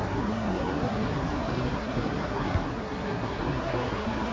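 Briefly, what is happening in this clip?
Sea surf washing onto the shore, with wind buffeting the microphone.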